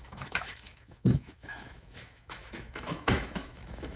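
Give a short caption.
A car seat being handled and set into a C4 Corvette's seat well: irregular knocks, clicks and rustling of the seat against the rails and trim.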